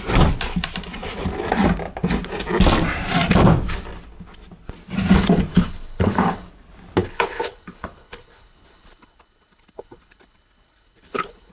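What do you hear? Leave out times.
Plastic and metal parts of a garden water pump knocking, scraping and rattling as it is handled and taken apart on a wooden workbench.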